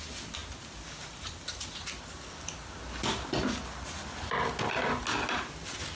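Short clicks and scrapes of painting tools and supplies being handled, in two brief clusters a little past the middle, with a few faint ticks before them.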